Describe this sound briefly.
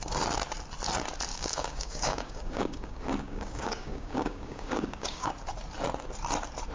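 Freezer frost being bitten and chewed, close-miked.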